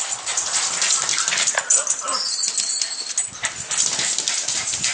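A small dog whining and barking, with scuffling clicks throughout. Just after two seconds in, a recorded thirteen-lined ground squirrel gives a short high whistle from a laptop speaker.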